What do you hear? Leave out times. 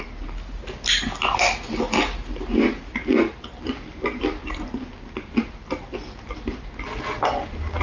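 A person chewing a mouthful of thin-crust cheese pizza.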